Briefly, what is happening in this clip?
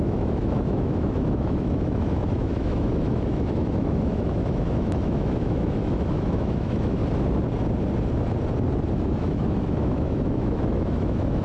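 Steady wind rush and road noise from a motorcycle riding at highway speed, the wind buffeting the microphone.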